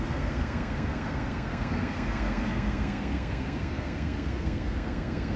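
Steady city street traffic noise: car engines and tyres on wet asphalt.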